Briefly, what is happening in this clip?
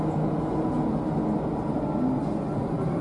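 Volvo B7RLE bus's six-cylinder diesel engine and road noise, heard from inside the passenger cabin while the bus is under way, the engine's pitch rising and falling with its speed.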